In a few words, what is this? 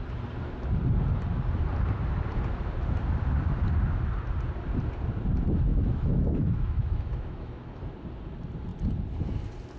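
wind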